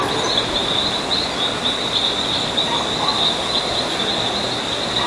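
Night insects chirping in a steady high-pitched chorus that pulses unevenly several times a second. Faint rising-and-falling calls sound lower down.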